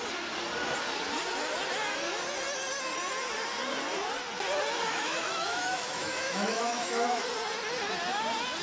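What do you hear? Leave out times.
Several 1/8-scale RC off-road buggies racing, their small nitro engines revving up and easing off over and over as the cars take the corners and straights, many engine notes overlapping.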